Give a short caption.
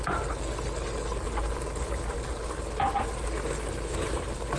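Chicken pieces and red curry paste sizzling in hot oil in a stainless steel pot, stirred with a wooden spoon.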